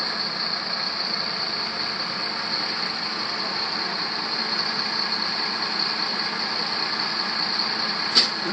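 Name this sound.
crane engine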